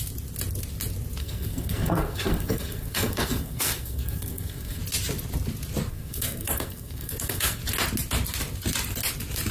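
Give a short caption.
Wood fire crackling, with irregular sharp pops and snaps throughout over a low steady rumble.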